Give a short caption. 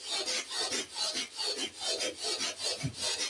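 Bhastrika (bellows breath) pranayama.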